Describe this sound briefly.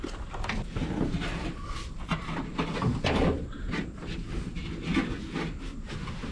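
Irregular clicks, knocks and rattles of hands and a screwdriver working on wiring and hoses in an old truck's engine bay.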